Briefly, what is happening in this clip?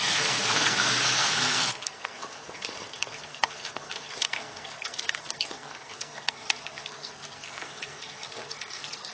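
Water running from a bathtub tap into a full tub.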